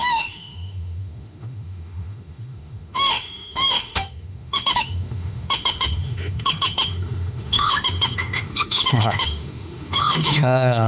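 Common moorhens calling in short, repeated honking notes that come in clusters, with a louder warbling call near the end. A single sharp click comes about four seconds in.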